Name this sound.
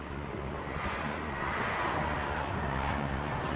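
jet engine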